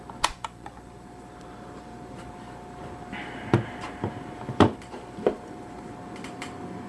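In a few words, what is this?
tape recorder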